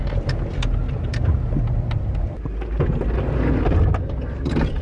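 Car cabin rumble from the engine and tyres while driving, with scattered light clicks and two louder knocks about three and four seconds in.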